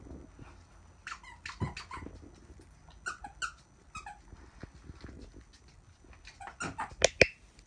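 Rubber squeaky dog toys squeaking several times, short and high, as a beauceron picks them up in its mouth. The loudest squeaks come near the end together with a sharp knock as a toy goes into a plastic bin.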